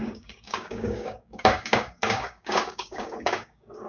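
Small plastic lipstick and lip gloss tubes clattering as someone rummages through a drawer of lip products: an irregular run of short knocks and rattles.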